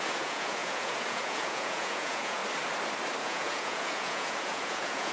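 River water rushing steadily over rocky riffles and small rapids close by, a constant loud hiss without a break.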